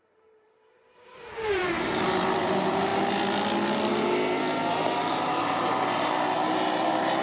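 Vintage racing motorcycle engines at speed, cutting in abruptly about one and a half seconds in and staying loud and steady. The engine pitch drops briefly, then rises slowly.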